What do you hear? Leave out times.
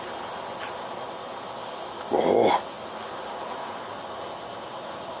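Steady hiss with a thin high whine throughout, most likely the camcorder's own recording noise.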